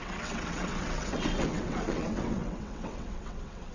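A Tata container truck passing close alongside the car: its engine and tyre noise swell to a peak about two seconds in and then fade, over the car's own steady road noise.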